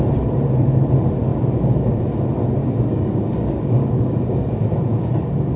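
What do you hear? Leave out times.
Nagano Electric Railway 2100 series electric train running through a tunnel, heard from inside the passenger car.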